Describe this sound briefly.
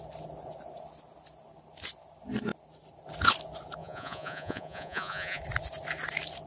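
Glossy slime being pulled and squeezed by hand.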